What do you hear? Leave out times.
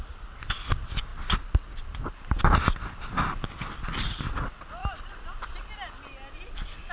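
Repeated knocks and rubbing from a handheld GoPro action camera being moved about, over a steady rush of water, with brief indistinct voices.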